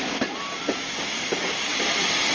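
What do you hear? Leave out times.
Steady running noise of a heritage train heard from on board.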